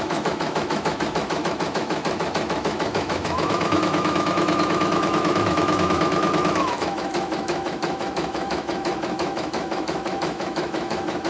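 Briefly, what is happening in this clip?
CNY single-needle computerized embroidery machine stitching a design, its needle bar clattering in a fast, even rhythm over a motor whine.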